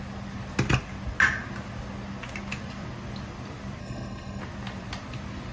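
Skincare containers handled at a bathroom counter: a few quick taps, then one sharp click just after a second in, followed by faint small ticks, over a faint steady hum.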